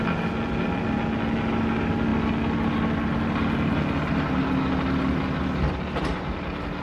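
Compact tractor with a front-mounted snowblower running steadily as it clears snow, a steady engine and blower drone. A short knock comes about five and a half seconds in.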